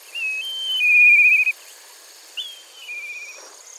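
Two whistled calls, each a short higher note followed by a longer, wavering lower note, over a steady high insect chirring.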